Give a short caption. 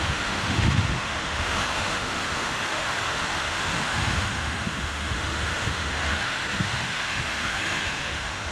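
Peppercorn A1 Pacific steam locomotive 60163 Tornado starting away with its cylinder drain cocks open.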